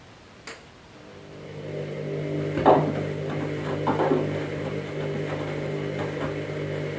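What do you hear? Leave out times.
Candy front-loading washing machine turning its drum during the wash: a single click.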